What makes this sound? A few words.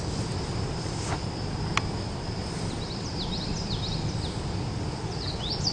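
songbird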